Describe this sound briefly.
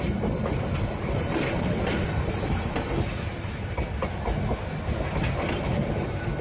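Steel wheels of passing train coaches rolling on the rail at close range: a steady rumble broken by irregular clickety-clack clicks and knocks from the wheels and bogies.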